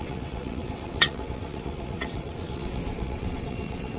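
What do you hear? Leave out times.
Steady low rumble of a running engine.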